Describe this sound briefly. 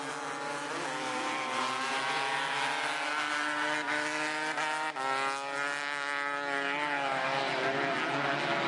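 Several 250-class crosskart engines racing, their overlapping high revs rising and falling as the karts accelerate, shift and brake through the corners.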